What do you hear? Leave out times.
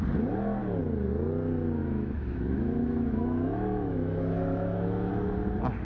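Yamaha R1M's crossplane inline-four engine running at low revs in slow traffic.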